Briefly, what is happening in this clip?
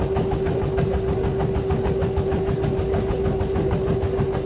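Treadmill running under a person's footfalls on the belt.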